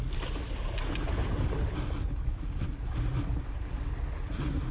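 Wind buffeting the microphone over the wash of sea waves against breakwater rocks, a steady low rumble. A few light clicks come in the first second and a half.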